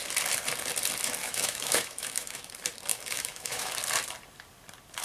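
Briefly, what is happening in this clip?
Plastic bags and packaging crinkling and rustling as items are handled and packed into a suitcase.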